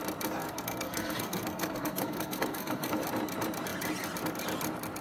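A steady, fast mechanical rattle, like a small machine running.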